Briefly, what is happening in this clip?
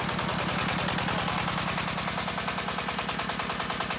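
Single-cylinder horizontal diesel engine of a diesel-powered concrete mixer running steadily, with a rapid, even chugging beat.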